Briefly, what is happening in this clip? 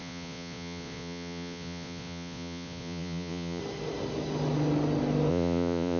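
Cordless drill running as it drills into the sheet-metal bed side of a VW single-cab pickup, with a steady high whine.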